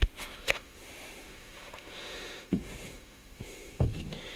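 Mostly quiet, with light clicks and knocks from fishing gear being handled in a small boat: a few clicks in the first second, then single knocks a little past halfway, about four seconds in and near the end.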